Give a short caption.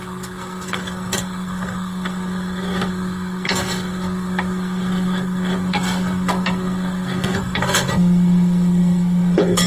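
Sheet steel being worked in a bench-mounted hand-lever metal tool: scattered sharp metallic clicks and clanks from the lever and the sheet, over a steady low hum.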